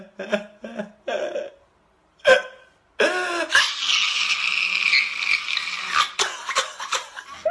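A man screaming: a few short choked sounds and a sharp cry, then one long, loud, raw scream of about four seconds that cuts off abruptly near the end.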